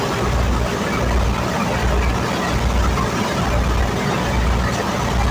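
Motorised river boat's engine running steadily, a low regular throb under the rush of water and wind.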